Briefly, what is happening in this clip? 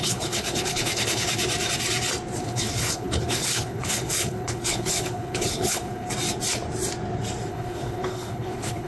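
Sandpaper being rubbed by hand over the epoxy-coated rim of a glittered stainless steel tumbler, smoothing rough spots in the first coat. It comes as runs of quick scratchy back-and-forth strokes.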